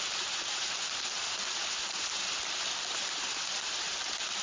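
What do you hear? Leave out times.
Steady rain falling: an even hiss scattered with many small drop ticks.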